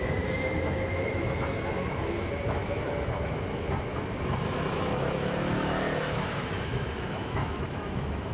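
Steady low vehicle rumble with faint, drawn-out whining tones that drift slowly in pitch, and a few sharp ticks near the end.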